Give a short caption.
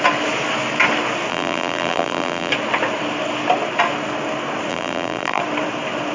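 Vegetables and squid sizzling in a wok while a wooden spatula stirs them.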